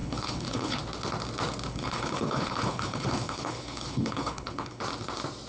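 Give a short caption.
Vinyl record surface noise: a Shure cartridge's stylus tracking a spinning record, giving irregular crackles and pops over a low hum, fading away gradually.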